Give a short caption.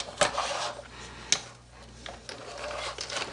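Hard plastic clicks and knocks from an MN128 RC crawler's body shell and chassis being lifted and handled on a wooden workbench.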